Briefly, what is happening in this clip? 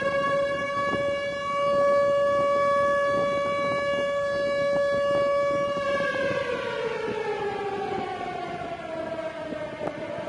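Civil-defence siren wailing.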